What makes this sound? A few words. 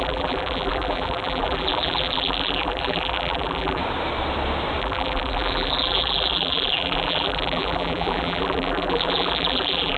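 songbird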